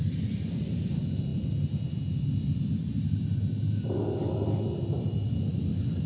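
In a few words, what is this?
ambient drone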